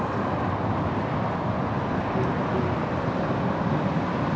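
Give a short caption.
Steady outdoor background noise: a constant hiss and rumble with no distinct sounds standing out.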